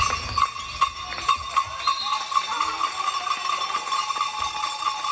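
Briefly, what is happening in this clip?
A handball bouncing and players' shoes knocking on a sports-hall floor.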